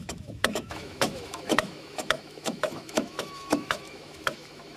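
Hand tools striking wood in traditional boat building: a series of sharp knocks, roughly two a second and unevenly spaced.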